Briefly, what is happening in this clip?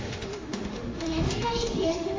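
Many children's voices chattering and calling out at once.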